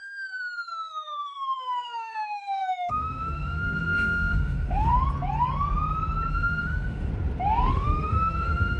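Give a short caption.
Police siren wailing: a quick rise to a high pitch, a brief hold.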